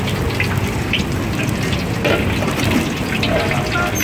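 Liquid hissing in a hot iron wok, with a few sharp clicks of a metal spatula against the wok.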